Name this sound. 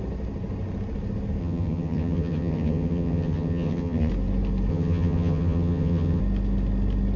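truck engine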